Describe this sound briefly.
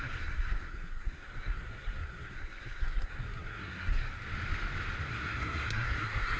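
Steady rushing noise, swelling and fading, under a gusty low rumble of wind buffeting the microphone.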